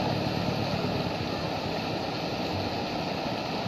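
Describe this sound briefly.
Tall park fountain splashing steadily, its jets of water falling back into the pool.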